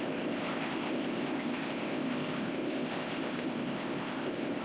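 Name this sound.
freight train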